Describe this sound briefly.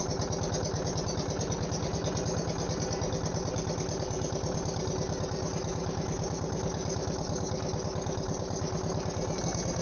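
Wooden river boat's engine running steadily under way, with a fast, even chug.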